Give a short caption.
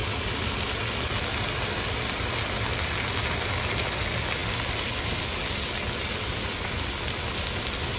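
Bitter melon and egg sizzling steadily in a hot wok as they are stir-fried, a constant frying hiss with a few faint small pops.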